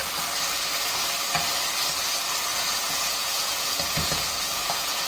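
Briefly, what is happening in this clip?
Canned sardines frying with sautéed garlic and onion in hot oil, sizzling steadily as a slotted spatula stirs them. The spatula clicks sharply against the pot a couple of times.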